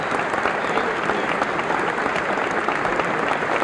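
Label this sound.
applause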